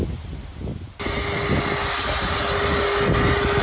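A vacuum motor begins running steadily about a second in, with a constant hum over a rushing airflow hiss. It is sucking yellow jackets out of a ground nest through a hose into a clear collection jar.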